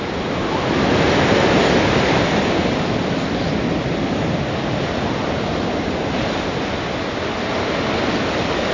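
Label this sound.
surf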